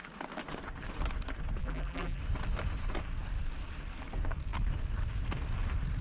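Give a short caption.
Mountain bike ridden over rocky, gravelly dirt singletrack, heard from a camera on the bike: tyres crunching on loose stones and the bike rattling over rocks.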